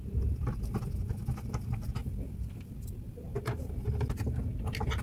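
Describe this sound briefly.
Scattered light clicks and taps of a screwdriver and small screws being handled while an open bass amplifier chassis is reassembled.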